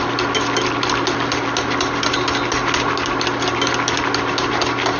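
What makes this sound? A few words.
whisk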